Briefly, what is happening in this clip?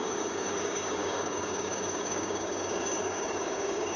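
Aérospatiale Alouette III helicopter close by: the steady high whine of its Artouste turboshaft engine over loud rotor and engine noise.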